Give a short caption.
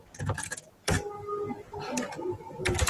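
Computer keyboard typing.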